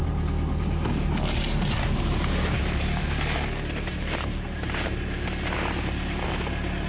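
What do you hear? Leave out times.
Renault Clio 1.5 dCi four-cylinder turbodiesel starting from cold at about −13 °C.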